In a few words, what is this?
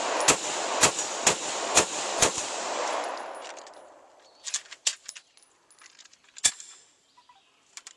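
pistol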